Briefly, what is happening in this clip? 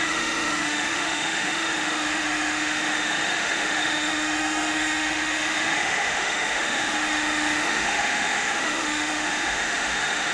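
Carpet-cleaning extraction wand steam-cleaning a polypropylene shag area rug, a steady rushing hiss of vacuum suction and spray, with a hum that keeps coming and going as the wand is worked.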